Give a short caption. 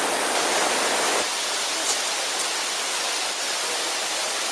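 Rushing water from travertine waterfalls and cascades: a steady roar of falling water, broken by several abrupt jumps in loudness.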